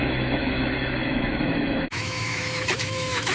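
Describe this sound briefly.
Hotsch rechargeable portable blender running, its small motor chopping spinach and water into a green smoothie in the bottle.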